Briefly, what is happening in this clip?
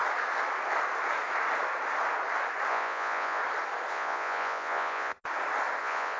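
Concert audience applauding.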